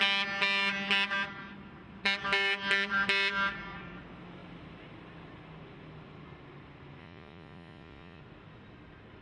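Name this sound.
truck horn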